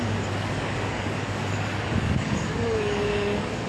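Steady traffic noise from cars passing on a busy road, mixed with strong sandstorm wind on the microphone. There is a single sharp knock about halfway through.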